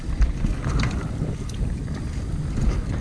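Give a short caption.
Mountain bike riding fast down a dirt and gravel trail: wind buffeting the camera microphone and a steady low rumble of tyres on the ground, with frequent knocks and rattles from the bike over rocks and roots.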